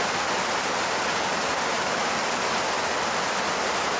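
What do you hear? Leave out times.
Shallow, fast-flowing river rushing over and around stones: a steady, even rush of water that does not change.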